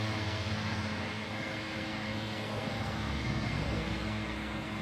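Steady low engine hum of a running vehicle, with a deeper rumble joining about three and a half seconds in.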